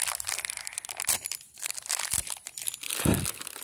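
Plastic bags crinkling as they are handled, a string of crackles with a couple of sharper loud cracks.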